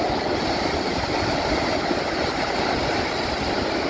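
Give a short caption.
Ocean surf breaking and washing up a sandy beach.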